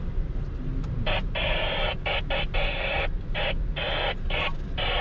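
Radio static hissing in irregular bursts that cut sharply on and off from about a second in, over the low steady rumble of the Audi Q8 crawling over rough dirt, heard inside the cabin.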